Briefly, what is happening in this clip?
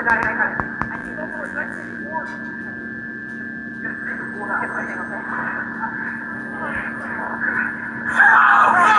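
Film soundtrack voices played through small laptop speakers, coming in short scattered bursts, over a steady electrical hum.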